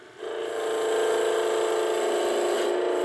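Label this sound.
wood lathe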